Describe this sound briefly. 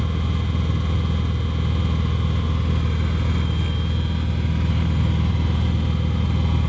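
Honda EU7000is inverter generator's fuel-injected single-cylinder engine running steadily with no load, on its first start-up and break-in run.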